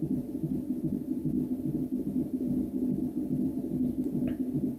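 Fetal heartbeat from a cardiotocograph's Doppler ultrasound transducer, played through the monitor's speaker: a fast, even pulse, a little over two beats a second.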